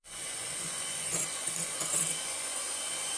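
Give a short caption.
Moulinex electric hand mixer running steadily, its twin beaters whipping egg whites and sugar into a stiff meringue in a glass bowl.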